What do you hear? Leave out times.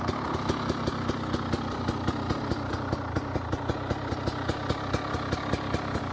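KTM 250 EXC two-stroke enduro motorcycle engine idling steadily.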